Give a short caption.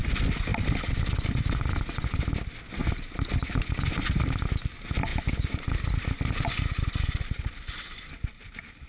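Mountain bike descending a dirt woodland trail: wind rushing over the microphone and the tyres rumbling over the ground, with sharp knocks and rattles from the bike over bumps.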